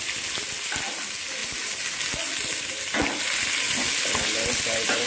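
Sliced onions sizzling in hot oil with whole spices in an aluminium pot as they are tipped in and stirred with a metal spatula: a steady frying hiss with small scraping clicks, and one sharper knock a little over two and a half seconds in.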